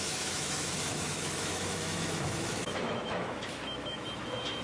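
Diesel engine of a compact loader running steadily under load while it carries a bucket of gravel, with a low engine hum under a loud hiss. A couple of knocks about three seconds in, and a faint, broken high beep in the second half.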